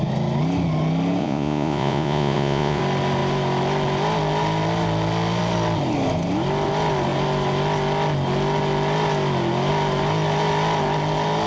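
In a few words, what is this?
race car engine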